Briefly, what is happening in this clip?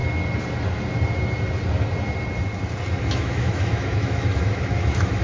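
Steady low motor-like rumble with a faint, steady high whine. A wooden spoon stirs meat and tomatoes in a stainless steel pot on top of it, with a few faint scrapes and clicks.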